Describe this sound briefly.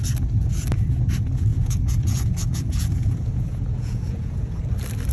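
Steady low wind rumble on the microphone.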